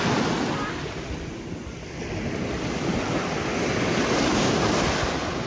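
Small Gulf waves breaking and washing up the sand in two swells, the second and louder one about four and a half seconds in, with wind buffeting the microphone.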